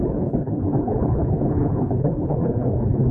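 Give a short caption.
Keio 8000 series electric train heard from inside the car, running along the line with a steady rumble of wheels on rail and running gear.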